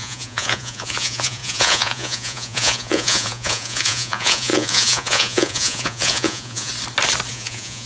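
US paper banknotes being picked up and counted by hand: a run of short crisp rustles and snaps as the bills are flipped and shuffled.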